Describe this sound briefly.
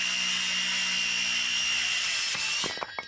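Circular saw cutting through a 4x4 in two cuts.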